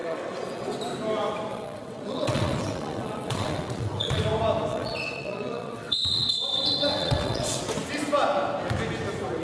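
Basketball dribbling on a hardwood gym floor, echoing in a large hall, with a referee's whistle blown once, a short high blast about six seconds in.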